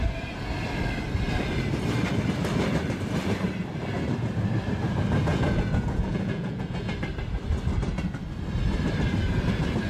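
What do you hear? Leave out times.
Train passing close by, its wheels clattering over rail joints over a steady rumble, with a faint wavering high ringing from the wheels and rails.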